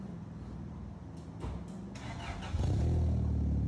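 Turbocharged Honda F20B four-cylinder running through a 3-inch mandrel-bent exhaust and Magnaflow muffler, heard at the tailpipe. It runs steadily, with a few light clicks, then about three seconds in it jumps suddenly louder and holds there.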